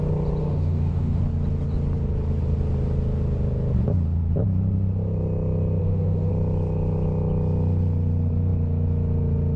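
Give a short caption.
Yamaha R7's parallel-twin engine running at a steady speed through a TOCE full-system exhaust.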